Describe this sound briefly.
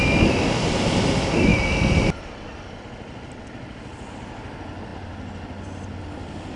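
Motorcycle at highway speed: loud wind rush and engine drone.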